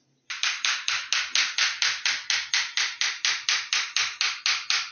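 Kitchen knife slicing a cucumber on a plastic cutting board: quick, even chopping strokes at about five a second, starting about half a second in.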